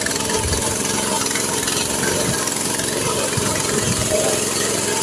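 Walk-behind-tractor engine of a homemade trike running steadily in first gear, with a constant hiss over it.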